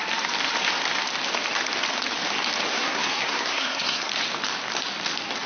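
Audience applauding, a dense patter of many hands clapping that tapers off near the end.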